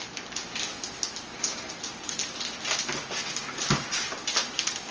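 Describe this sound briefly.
Paper comic books being handled on a table: covers and pages rustling and sliding.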